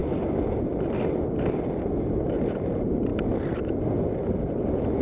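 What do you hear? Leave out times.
Wind rushing over the microphone of a camera on a mountain bike riding down a dirt flow trail, mixed with the tyres rumbling over the dirt and scattered small clicks and rattles.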